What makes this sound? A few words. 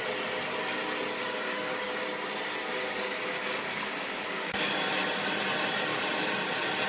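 power tool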